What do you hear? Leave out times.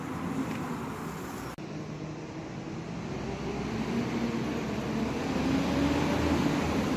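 A bus driving past at close range on a wet road.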